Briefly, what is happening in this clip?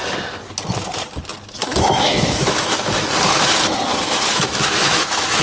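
A plastic bag crinkling as it is handled.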